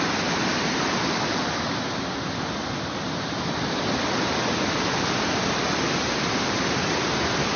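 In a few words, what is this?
waterfall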